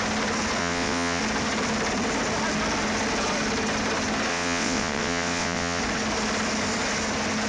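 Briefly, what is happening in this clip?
Coastguard helicopter hovering close overhead during a winching drill: loud, steady rotor and turbine noise with a constant low hum.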